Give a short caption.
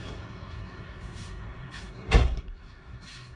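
Holden VL Turbo Commodore's RB30ET straight-six being cranked on the starter with the ignition coil disconnected, turning over without firing to build oil pressure. A long spell of low, rhythmic cranking, a brief pause.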